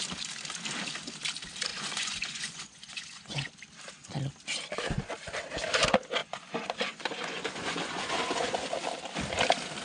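Water dripping and sloshing, with a run of small clicks, knocks and rustles as hands work through a wet fishing net.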